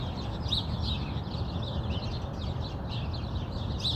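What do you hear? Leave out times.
Small birds chirping in a continuous chatter.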